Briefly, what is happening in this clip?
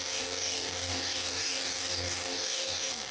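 Power drill spinning a foam polishing pad on the epoxy-coated bat, running steadily.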